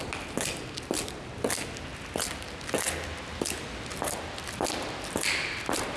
Olsztyn, Polska - Heels in the tunnel